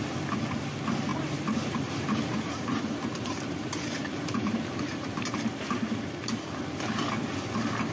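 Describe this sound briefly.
Spice paste sizzling as it fries in hot oil in a metal kadai, with a metal spoon scraping and clicking against the pan at irregular moments as it is stirred.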